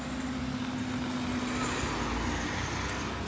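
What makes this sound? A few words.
train and traffic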